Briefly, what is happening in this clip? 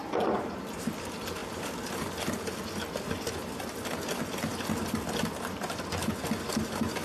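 Wire whisk beating pancake batter in a stainless steel mixing bowl: fast, steady clicking of the wires against the metal.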